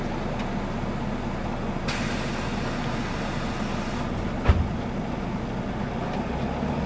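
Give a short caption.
Scania L94UB city bus's diesel engine heard from inside the cabin, running steadily.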